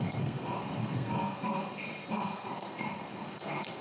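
A few faint computer mouse clicks over quiet room tone, with a soft low bump at the very start.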